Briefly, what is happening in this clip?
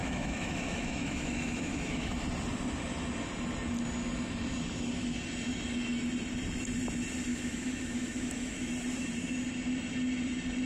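Electric locomotive-hauled passenger train of coaches rolling past.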